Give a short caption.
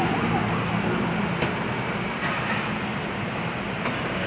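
Emergency-vehicle siren sweeping rapidly up and down over a steady hum of traffic.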